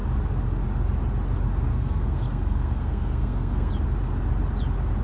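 Steady low hum of a car cabin, with faint short bird chirps about once a second.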